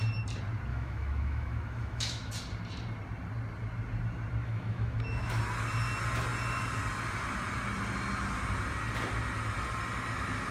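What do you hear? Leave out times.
Kalley robot vacuum running across a hard floor: a steady motor hum and brush noise, with scattered clicks and knocks and repeated short high beeps, often in pairs.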